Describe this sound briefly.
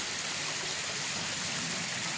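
Thin waterfall trickling and splashing down a rock face, a steady rushing of water.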